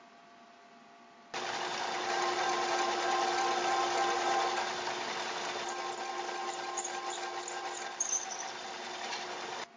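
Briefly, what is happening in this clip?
Milling machine spindle running with a steady hum as a drill bit bores into a steel flywheel, with faint high chirps from the cutting.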